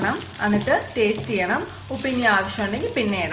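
Sliced tindora (ivy gourd) sizzling in a non-stick frying pan while a wooden spatula stirs them. A person's voice runs over the frying throughout.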